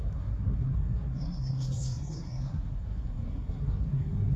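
A bird gives a short burst of quick, high chirps about two seconds in, with a few fainter chirps later, over a steady low drone and outdoor wind rumble.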